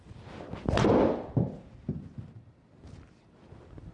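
Golf shot with a stiff-flex hybrid in an indoor simulator: a rising swish of the swing, then a sharp strike of clubface on ball about a second in as the ball is driven into the impact screen. Two softer knocks follow.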